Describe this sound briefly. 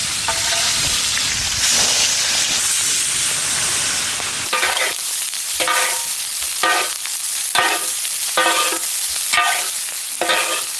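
Meat sizzling on a grill over a fire, in loud steady hiss. In another stretch heavy rain falls steadily.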